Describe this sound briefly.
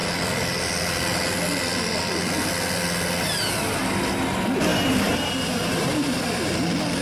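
Farm tractor's diesel engine running hard at high, steady revs under full load while pulling a tractor-pull sled. The note holds steady.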